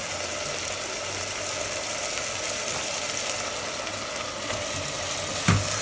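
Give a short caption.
Chicken pieces frying in oil in a pot, a steady sizzle, stirred with a spatula that knocks and scrapes against the pot now and then. Sliced tomatoes are frying with the chicken.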